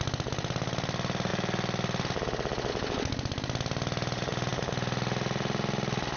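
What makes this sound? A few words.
small engine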